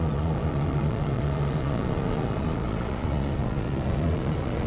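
Giant BelAZ mining dump truck driving along a haul road: a steady deep engine drone under loud rumbling noise, with a thin constant high whine above it.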